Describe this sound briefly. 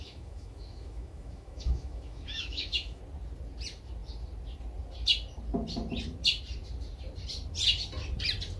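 Small wild songbirds chirping in many short, scattered calls.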